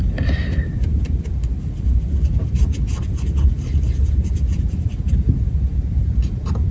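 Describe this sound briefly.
Blue felt-tip marker rubbing and scratching faintly over the steel locking lugs of a Galil rifle bolt, inking them as a cheap marking compound to show where the lugs contact the receiver.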